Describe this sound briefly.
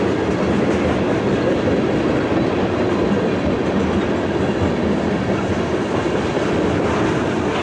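Freight train cars rolling past with steady wheel-on-rail noise.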